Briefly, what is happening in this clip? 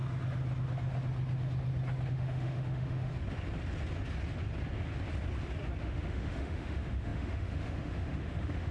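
Freight train passing.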